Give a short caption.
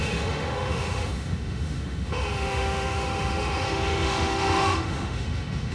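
Union Pacific SD70ACE 8392's Nathan K5LLA five-chime air horn sounding four long blasts.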